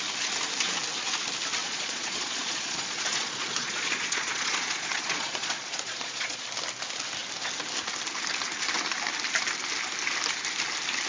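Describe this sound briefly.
Hail and heavy rain falling on a wooden deck and yard.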